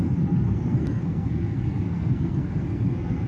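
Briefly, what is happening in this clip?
Steady low cabin rumble of a Boeing 737 airliner on approach, its jet engines and rushing air heard from a window seat.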